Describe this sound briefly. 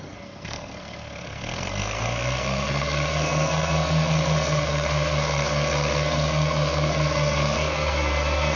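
Fiatagri 70-90 tractor's four-cylinder diesel engine running hard under load while pulling a plough deep through the soil.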